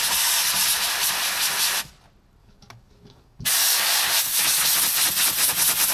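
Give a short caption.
Compressed-air blow gun hissing as it blasts dust out of an air filter element.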